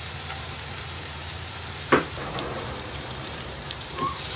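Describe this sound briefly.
Onion rings and strips of pork belly sizzling in oil in a nonstick frying pan.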